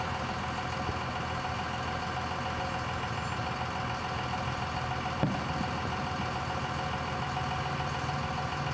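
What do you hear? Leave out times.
Fireworks going off at a distance: a few short dull booms.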